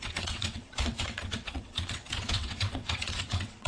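Computer keyboard being typed on: a quiet, quick, irregular run of keystroke clicks.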